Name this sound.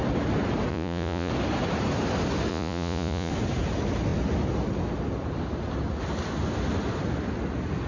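ocean waves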